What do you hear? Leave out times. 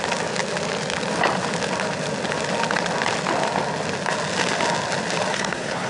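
Beef sizzling in a hot pan.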